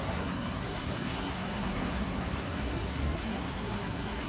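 Steady low rumble and hiss of background traffic and busy station ambience, with no single event standing out.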